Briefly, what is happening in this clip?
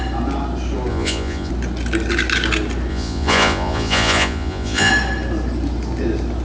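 Eggs cracked one after another against a ceramic bowl: about fifteen sharp taps at irregular intervals, each with a short ringing of the bowl.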